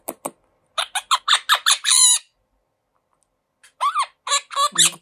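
Quaker (monk) parakeet vocalising: a few short clicks, then about a second in a rapid run of around eight sharp, high chirps, and after a pause a string of squawky, chattering calls near the end.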